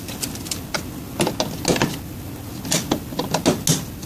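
Plastic pieces clicking and tapping against a wall receptacle and its stainless cover plate: a handful of sharp, irregular clicks, with the last loud one as a plastic plug is pushed into the outlet near the end.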